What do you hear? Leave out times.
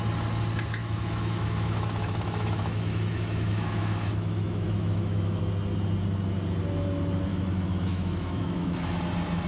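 Montex automatic industrial sewing unit running while it stitches knitted mesh filter fabric: a loud, steady mechanical hum with occasional sharp clicks.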